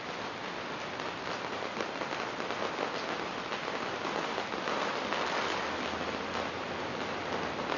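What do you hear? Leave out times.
Rain falling on the fabric roof of a yurt, heard from inside: a dense, steady spread of drops with many sharper individual taps, swelling slightly now and then.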